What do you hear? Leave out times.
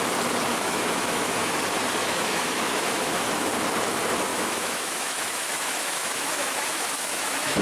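Heavy thunderstorm downpour: a dense, steady hiss of rain falling on roads and pavement.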